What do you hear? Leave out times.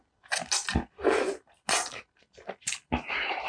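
Close-miked eating of green onion kimchi and kalguksu noodles: a steady run of crunchy, wet chewing clicks.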